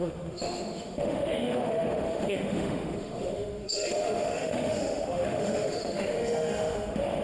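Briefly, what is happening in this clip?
Padel rally.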